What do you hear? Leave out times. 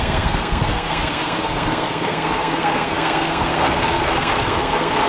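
UH-60L Black Hawk helicopter's rotor and twin turboshaft engines running loud, with the blades beating over a steady turbine whine, as it lifts and climbs away carrying a water-filled Bambi Bucket.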